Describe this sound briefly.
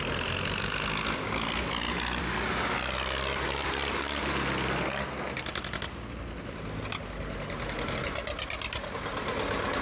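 Old diesel tractor engines chugging as tractors drive past one after another, with a rapid hard knocking exhaust beat.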